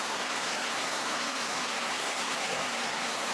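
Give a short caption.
Shallow river running over stones, a steady rushing of water.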